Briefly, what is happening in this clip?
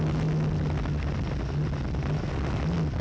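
BMW F800R's parallel-twin engine running under way.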